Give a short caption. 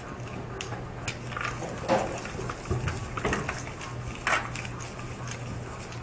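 Poker chips clicking and clacking in scattered short bursts as the pot is pushed and stacked, with playing cards being gathered, over a low steady hum.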